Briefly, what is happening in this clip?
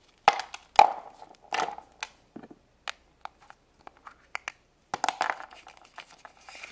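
Thin foil wrapper of a chocolate surprise egg crinkling and tearing as it is peeled off.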